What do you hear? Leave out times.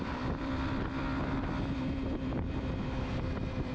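A car driving at steady speed: a steady engine hum that drifts slightly up and down in pitch, over road and wind noise.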